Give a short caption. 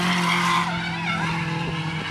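Ford RS car drifting on a race circuit.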